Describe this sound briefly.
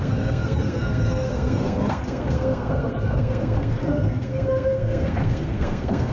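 Tram running, heard from inside the driver's cab: a steady rumble of the wheels on the rails.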